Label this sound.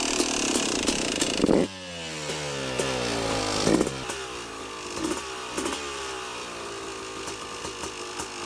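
dirt bike engine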